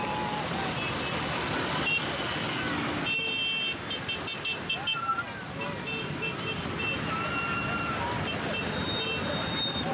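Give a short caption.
A stream of motorcycles riding past at low speed, their engines running one after another, with horns tooting now and then.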